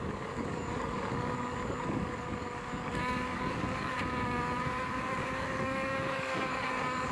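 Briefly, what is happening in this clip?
Begode EX30 electric unicycle's hub motor whining at speed, a steady pitched whine that creeps slowly upward in pitch, over wind and road noise.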